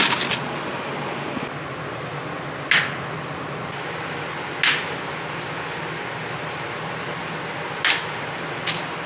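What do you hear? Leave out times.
Wooden craft sticks being snipped with cutting pliers.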